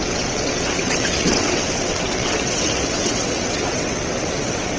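Steady rush of flowing river water, an even hiss with no distinct splashes or voices.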